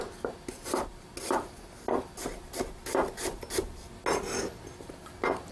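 Chef's knife dicing a peeled Granny Smith apple into small chunks on a wooden cutting board: a run of irregular chopping strikes, a few each second.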